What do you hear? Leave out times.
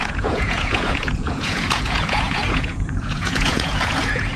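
Footsteps through wet grass and shallow marsh water: irregular swishes and light splashes, with a few sharper clicks.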